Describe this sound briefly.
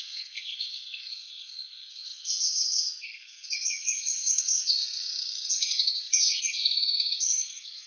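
A chorus of many birds chirping and trilling together: dense, overlapping high calls, with short downward-sliding notes and fast trills, swelling louder and softer.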